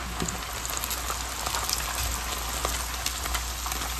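Whisked eggs frying in melted butter in a cast-iron skillet: a steady sizzle peppered with many small crackles and pops.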